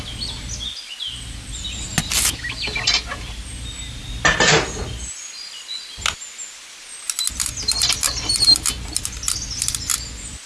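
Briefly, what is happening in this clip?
Light clicks and taps of small metal parts as a miniature cultivator is fitted by hand to a toy tractor's hitch springs and bolts, over a low steady hum.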